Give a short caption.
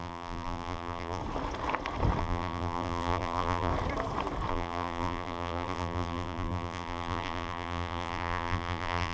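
Mountain bike riding over a dirt and gravel track: tyre rumble and the rattle of the bike, with wind buffeting the microphone, getting louder through the stretch.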